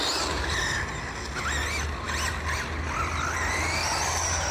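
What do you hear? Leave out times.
HPI Savage XS Flux electric RC monster truck driving: its brushless motor whines, rising and falling in pitch as it speeds up and slows.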